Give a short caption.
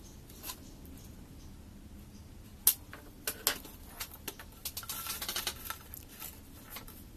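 Scattered plastic clicks, taps and light rattles of a white plastic LED tube lamp being taken apart by hand.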